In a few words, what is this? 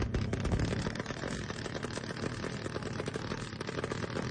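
motorcycle engine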